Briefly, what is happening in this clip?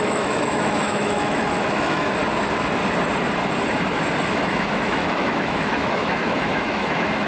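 Train of ballast hopper wagons rolling past, a steady rumble and clatter of wheels on the rails.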